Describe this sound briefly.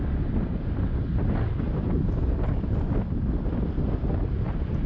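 Steady wind rumble on the microphone of a bike-mounted GoPro on a moving Suzuki Access 125 scooter, with the scooter's engine and road noise underneath.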